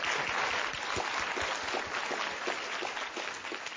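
Conference audience applauding, a dense patter of many hands clapping that slowly dies down.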